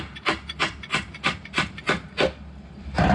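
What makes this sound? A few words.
hammer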